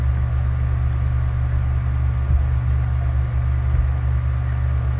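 Steady low electrical hum with a light hiss, with one faint click about two and a half seconds in.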